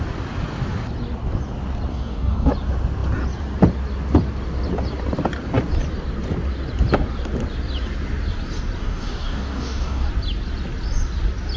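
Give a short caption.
Outdoor seaside ambience: a steady rush of wind on the microphone.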